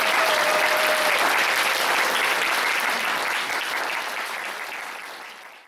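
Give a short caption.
Audience clapping and cheering, dense and steady.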